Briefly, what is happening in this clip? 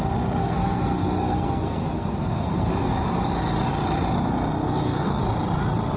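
Steady outdoor city ambience: a low, even rumble like traffic, with faint distant voices mixed in.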